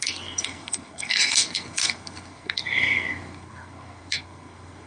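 Clear plastic packaging bag crinkling and rustling as a small USB cable is handled and taken out of it, with light clicks; the loudest crinkles come about one and a half to two seconds in, and a single sharp click near the end.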